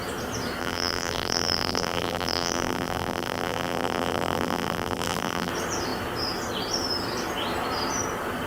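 A small songbird singing two phrases of quick, high chirping notes a few seconds apart, over a steady background hiss of outdoor noise.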